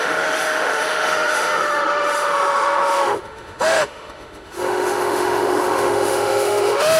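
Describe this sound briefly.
A steam locomotive's chime whistle blows a long blast, a short toot.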